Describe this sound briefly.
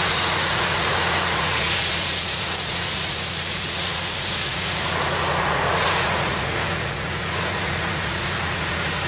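BELAZ mining dump truck's large diesel engine idling steadily, with a steady high hiss over it and a few faint knocks.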